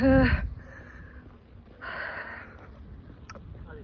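A woman's voice trails off on a word, then a running woman's breathing: one breathy exhale about two seconds in, over a low rumble.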